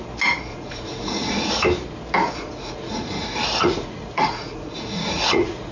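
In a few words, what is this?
spokeshave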